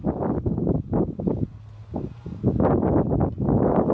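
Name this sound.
wind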